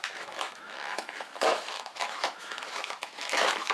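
Small cardboard blind box and its packaging being opened by hand: irregular crinkling and rustling with small clicks, in two louder bursts about one and a half seconds in and again near the end.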